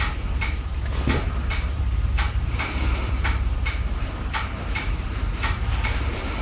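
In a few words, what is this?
clock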